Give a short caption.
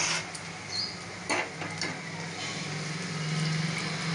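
Steel ladle clinking against a stainless steel pot and bowl while stew is ladled out, a few separate clinks over a steady low hum.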